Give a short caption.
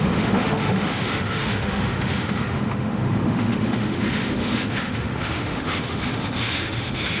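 Hand-sanding a boat's vinyl rub rail with a square of 200-grit sandpaper: scratchy back-and-forth strokes that come in repeated spells.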